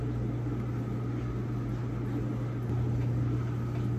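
A steady low machine hum with a faint hiss, growing slightly louder about three seconds in.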